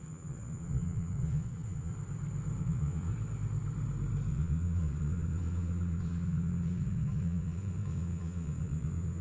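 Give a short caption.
Diesel engines of loaded dump trucks driving slowly past in a line, steady and low; the engine sound swells as a sand-laden Mitsubishi Fuso dump truck passes close.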